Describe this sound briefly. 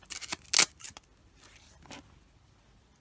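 Scattered brief rustles and scratchy rasps of a rubber grooming glove being rubbed over a short-haired cat's fur and pulled off the hand.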